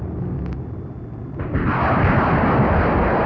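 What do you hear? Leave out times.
Propeller warplane engines droning steadily.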